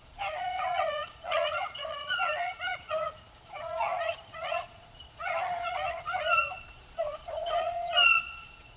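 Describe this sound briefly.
Pack of beagles baying as they run a rabbit's track: short, overlapping calls from several hounds in quick, irregular bursts.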